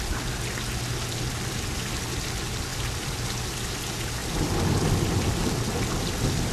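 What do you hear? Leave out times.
Steady rain falling in a thunderstorm.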